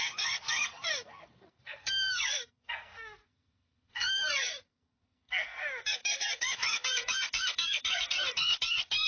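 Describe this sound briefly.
White-browed crakes giving their chattering call.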